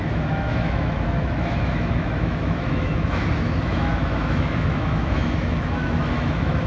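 Diesel-electric locomotive (a Pakistan Railways GEU-40) rumbling steadily as it hauls the express slowly in toward the platform.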